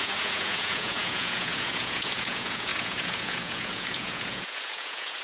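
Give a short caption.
Steady rain-like hiss and patter, full of small ticks, slowly fading.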